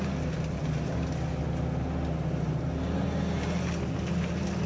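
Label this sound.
excavator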